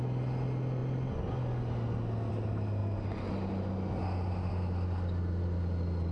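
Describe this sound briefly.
Honda Gold Wing motorcycle engine running at low speed.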